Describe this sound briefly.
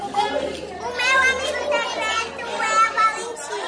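A group of children and adults chattering and shouting excitedly.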